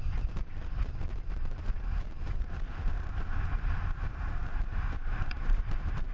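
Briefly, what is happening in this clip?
Steady wind rumble on a mountain biker's action-camera microphone while riding over grass and a dirt track, with frequent small knocks and rattles from the bike going over bumps.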